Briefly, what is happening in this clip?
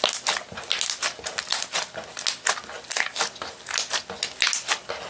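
Pink-tinted clear slime squeezed and kneaded by hand, giving a dense, irregular run of sharp clicks and pops.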